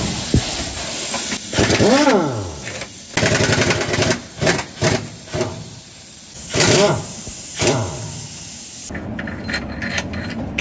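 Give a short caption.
Impact wrench working the main bearing cap bolts on a seized Volvo D13C truck engine.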